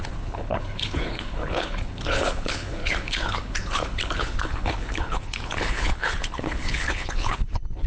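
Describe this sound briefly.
Close-miked chewing and crunching of raw shrimp.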